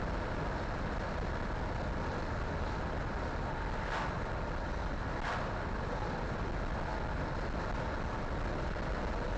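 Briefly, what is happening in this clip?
Steady road and engine noise of a car driving along, heard from inside the cabin.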